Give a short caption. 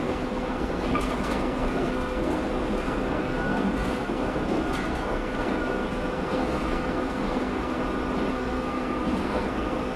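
JR Kyushu 713 series AC electric multiple unit running at a steady speed, heard from inside the car: an even rumble of wheels on track with a constant hum of several steady tones from the drive equipment, and a few light clicks now and then.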